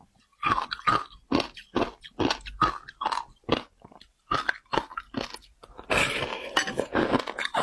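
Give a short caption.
Shaved ice topped with passion fruit pulp being bitten and chewed close to the microphone.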